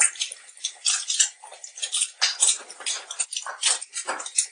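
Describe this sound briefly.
An egg frying in a small copper pan: the hot fat crackles and pops in irregular bursts.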